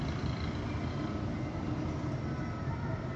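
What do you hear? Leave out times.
Steady low rumble of distant city traffic, with faint brief higher tones now and then.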